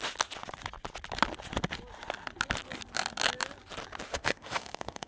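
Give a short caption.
Close rustling, crinkling and irregular clicks from hands and clothing working right beside the microphone as a mechanic handles things inside a single-seater's cockpit.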